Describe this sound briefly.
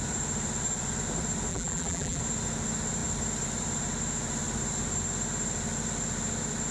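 Canal taxi boat's engine running hard at speed, with water rushing along the hull.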